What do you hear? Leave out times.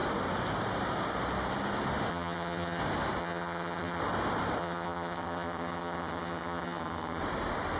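Busy city street traffic: car engines running and cars passing by, a continuous hum of road noise.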